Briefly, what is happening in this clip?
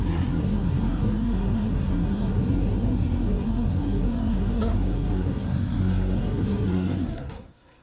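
Motorcycle engine running steadily at low speed.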